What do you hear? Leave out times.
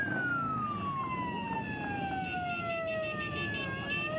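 A column of motorcycles rumbling past at parade pace, engines running together. Over them a siren sounds.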